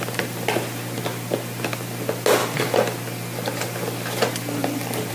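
Handling noise from a cardboard doll box with a clear plastic window: scattered light taps and crackles, with one sharp knock about two and a half seconds in, over a steady low hum.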